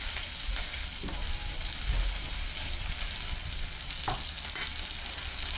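Eggplant slices and sausages sizzling on a tabletop hot plate, a steady frying hiss. A few light clicks cut through it, the sharpest a little before four and a half seconds in.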